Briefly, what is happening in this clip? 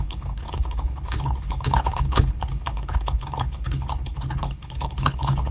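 Steady, quick typing on an mStone Groove F mechanical keyboard with fully lubricated silent red switches (35 g): a dense run of quiet keystrokes.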